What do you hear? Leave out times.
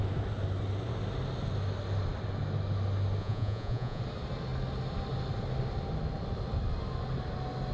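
Northrop B-2 Spirit stealth bomber flying past, its four General Electric F118 turbofan engines making a loud, deep, steady jet rumble.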